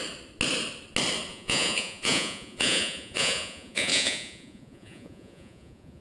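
Hammer tapping a steel socket used as a driver, eight sharp blows about two a second, each ringing briefly, seating a rubber brake caliper boot.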